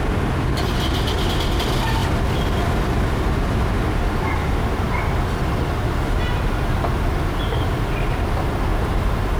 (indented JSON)
{
  "title": "建功地下道, 苗栗市 - The train runs through",
  "date": "2017-03-22 17:07:00",
  "description": "The train runs through, Next to the tracks, Bird sound, Traffic sound\nZoom H2n MS+XY +Spatial audio",
  "latitude": "24.56",
  "longitude": "120.82",
  "altitude": "53",
  "timezone": "Asia/Taipei"
}